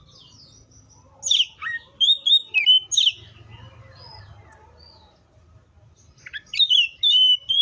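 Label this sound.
magpie-robin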